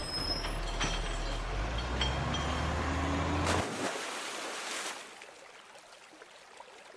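A truck engine runs and rises in pitch, then cuts off as a toy dump truck plunges into river water with a sudden splash about three and a half seconds in; the splashing lasts a second or two.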